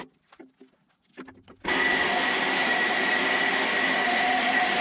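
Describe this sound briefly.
Wood lathe running with a steady high whine while a gouge shaves the outside of a dry chestnut blank.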